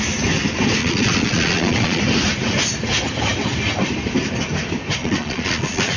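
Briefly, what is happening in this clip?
WCAM3 dual AC/DC electric locomotive arriving with an express train.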